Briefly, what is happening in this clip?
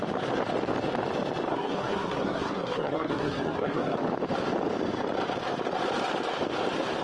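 Motorcycle riding at road speed, a steady rush of wind and road noise over the microphone with the engine running beneath; the rush eases somewhat as the bike slows into town.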